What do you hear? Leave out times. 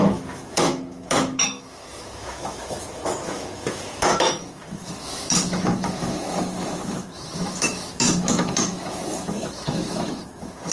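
Lathe four-jaw chuck being adjusted by hand: a steel chuck key fitting into and turning the jaw screws, with irregular metal clinks and clanks as key and jaws knock against the chuck.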